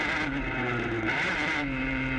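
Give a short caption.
Dirt bike engine heard close up from the handlebars, revving up and dropping again and again as the rider works the throttle and shifts around a motocross track.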